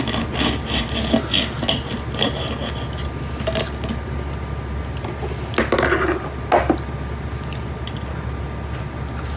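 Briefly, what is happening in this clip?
Knife and fork sawing through extra-crispy fried chicken on a plate, with crackly crunching and clicks of cutlery in scattered bursts, and chewing between them.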